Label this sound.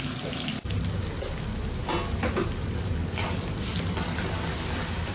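frying pan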